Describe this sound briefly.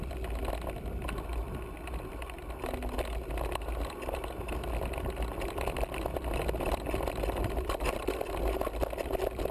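Wind buffeting the microphone of a mountain bike's action camera, a steady loud rumble, mixed with the tyres running over a dry dirt singletrack and the bike rattling over the bumps.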